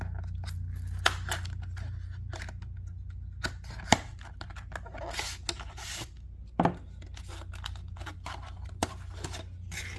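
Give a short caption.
Cardboard SSD retail box being opened by hand: paperboard tearing and scraping as the box is opened and the inner tray slides out of its sleeve. Scattered sharp clicks and short rustles come as the drive is taken out and handled.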